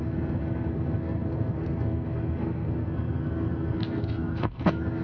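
Steady jet-airliner cabin noise from the underwing turbofan engines at climb power as the aircraft climbs out after takeoff, with a constant drone and low hum tones. Near the end the noise briefly dips and two sharp clicks sound half a second apart.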